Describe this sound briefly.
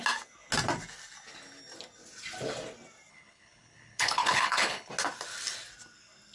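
A metal spoon and fork clinking and scraping against a porcelain bowl, scooping up the last of the noodles and sauce, in a string of sharp clinks and short scrapes.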